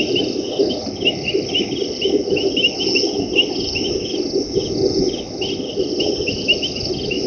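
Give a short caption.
Night chorus of crickets and other insects: several layers of fast, steady pulsed chirping, over a low steady hum.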